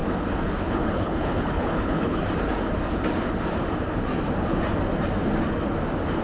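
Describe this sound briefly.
Subway train running through a tunnel, heard from inside the passenger car: a loud, steady rumble and rush with faint clicks from the wheels.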